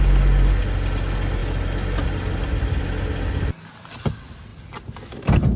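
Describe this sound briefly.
BMW 535i's N55 turbocharged inline-six idling with a steady low hum.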